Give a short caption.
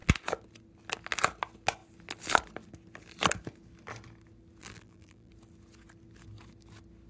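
Soft clay and slime squished, pressed and pulled out of a plastic palette by hand, giving sticky crackles and pops.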